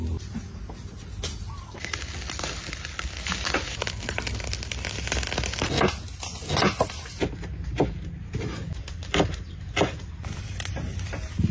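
Metal knife and spatula scraping and clicking against a wire grill rack while pieces of pig's face and ears are turned over charcoal. Irregular sharp clicks and scrapes, the loudest two about five and a half and six and a half seconds in.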